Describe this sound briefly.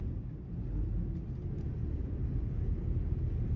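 A steady low outdoor rumble with a few faint clicks.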